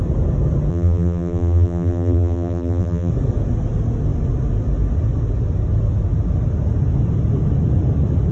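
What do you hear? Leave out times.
Automatic drive-through car wash heard from inside the car: a steady low rushing of its water spray and blowers.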